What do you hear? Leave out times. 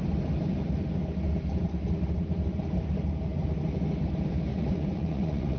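Chevrolet LS3 6.2-litre V8 in a 1956 Bel Air idling steadily.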